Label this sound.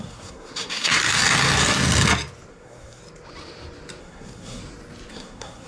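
scraper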